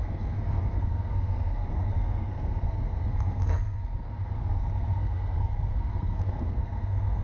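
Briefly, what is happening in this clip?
Wind buffeting a bike-mounted action camera's microphone, with tyre rumble on asphalt during a fast road-bike descent.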